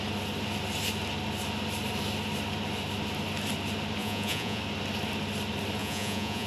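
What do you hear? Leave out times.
A steady mechanical hum runs throughout, with scattered faint soft scrapes and taps of a spatula folding thick muffin batter in a plastic bowl.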